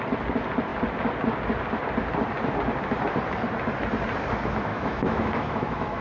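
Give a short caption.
Distant New Year's celebratory gunfire from rifles and handguns mixed with fireworks.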